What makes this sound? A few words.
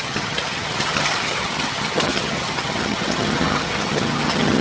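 rain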